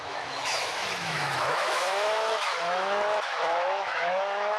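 Drift car sliding through a corner: loud tyre squeal under an engine revving in about four rising surges as the throttle is worked.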